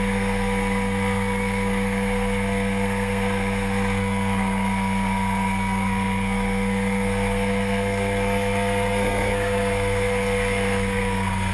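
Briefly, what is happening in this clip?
Kolb ultralight aircraft's engine running steadily in flight.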